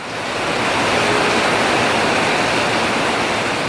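Heavy rain pouring down: a loud, steady hiss that swells in over the first second and eases a little toward the end.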